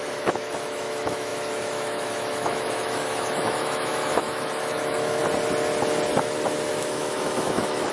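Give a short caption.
Boat motor running steadily at speed.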